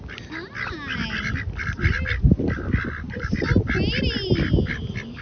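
Several white domestic ducks quacking in a quick, chattering run of short calls.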